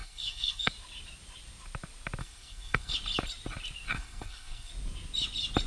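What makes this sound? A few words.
footsteps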